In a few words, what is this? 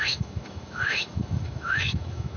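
human voice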